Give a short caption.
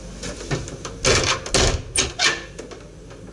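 Footsteps on the stairs and the vestibule floor.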